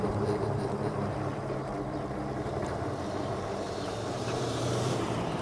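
Super73 RX fat-tire e-bike riding at speed: a steady hum from the tires and motor as it rolls over a steel-grate bridge deck and onto asphalt, with a rushing noise that swells near the end.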